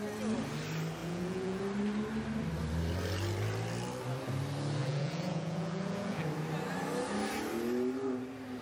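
Car engines running and revving, with the engine note climbing and dropping back several times.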